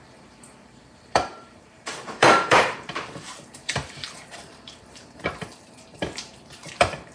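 A wooden spoon stirring cream into mashed potatoes in a small crock-pot crock, knocking and scraping against the crock about once a second. Two sharp knocks about two seconds in are the loudest.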